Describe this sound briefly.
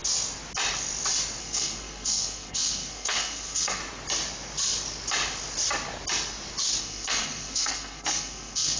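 Small servo-driven hexapod robot walking on a hard tabletop.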